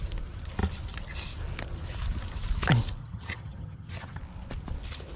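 Footsteps through a farm field, soft irregular steps on dry soil with brushing of leaves, the loudest step about two and a half seconds in, over a low rumble of wind on the microphone.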